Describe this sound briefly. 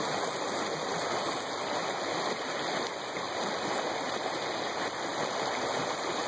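Small stream rushing and rippling over a shallow riffle, a steady hiss of running water.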